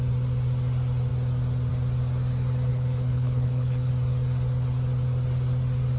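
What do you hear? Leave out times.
Tow boat's engine running steadily at wakeboard towing speed, a loud, unchanging drone with the rush of the wake beneath it.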